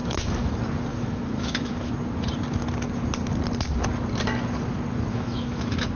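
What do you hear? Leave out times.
Dead sycamore twigs being pushed into a wire-mesh wood stove: scattered sharp clicks and light knocks of wood against wood and against the wire.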